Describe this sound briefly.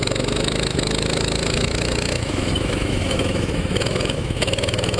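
Go-kart engine heard from on board at racing speed, its pitch rising and falling continuously as the throttle opens and closes through the corners.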